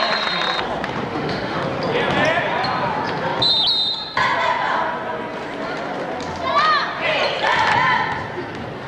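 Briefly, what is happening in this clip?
Gym crowd and players' voices echoing in a large hall during a basketball game.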